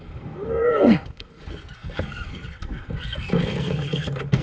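Conventional fishing reel paying out line while a big amberjack runs, the fish taking line faster than the angler can stop it with his thumb on the spool. There is a loud rising-then-falling cry about a second in. A steady high whine comes in about three seconds in and cuts out near the end.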